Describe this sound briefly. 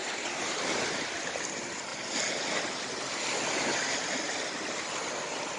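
Small lake waves breaking and washing up a pebbly shore.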